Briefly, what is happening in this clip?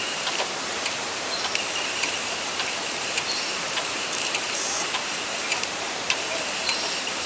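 Antique Gustav Becker pendulum wall clock ticking steadily and faintly, its escapement running.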